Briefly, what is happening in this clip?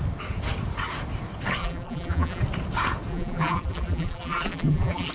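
Greyhounds making a string of short, irregular dog noises.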